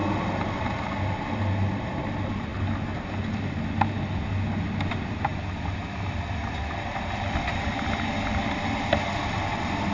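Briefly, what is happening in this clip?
Air rushing over the canopy of an ASK-21 two-seat glider in aerobatic flight.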